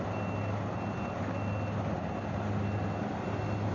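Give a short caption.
Rice combine harvesters, a Kubota DC60 among them, running steadily while cutting and threshing rice.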